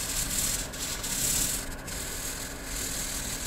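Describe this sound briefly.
Blue felt-tip marker scribbling on paper in quick back-and-forth strokes while colouring in a shape, a high, scratchy rubbing.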